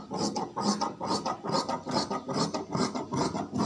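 Large tailor's shears cutting through cloth laid on a wooden table: a steady run of snips, about three a second.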